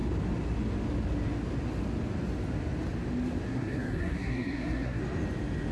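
Taipei Metro C371 steel-wheel metro train running along the underground platform: a steady rumble, with an electric motor whine that rises about four seconds in and then holds.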